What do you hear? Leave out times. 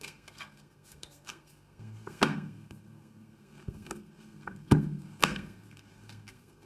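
Playing cards being handled on a table.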